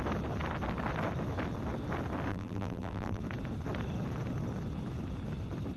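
Kubota M6040SU tractor's diesel engine running steadily under load as it pulls a rotavator through wet paddy soil, with wind buffeting the microphone.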